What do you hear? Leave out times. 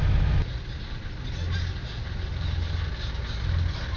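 Diesel engines of a dump truck and an excavator running.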